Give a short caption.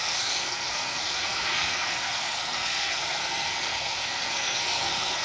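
Steam hissing steadily from BR Standard Class 9F steam locomotive 92134 standing at a shed, a strong, even rush of escaping steam that swells slightly now and then.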